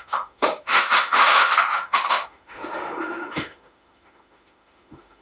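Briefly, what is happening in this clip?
Kitchen dishes and pots being handled: a stretch of scraping and clattering.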